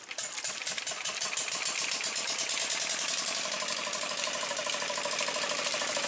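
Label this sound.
diesel engine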